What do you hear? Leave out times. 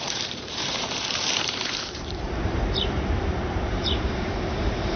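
Crinkling and rustling of Mylar foil balloon being cut with scissors into strips and worked into a loom, with scattered sharp clicks.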